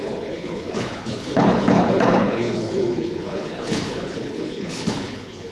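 Boxing gloves landing in an amateur bout: three sharp thuds in quick succession about one and a half seconds in, with voices shouting in an echoing hall.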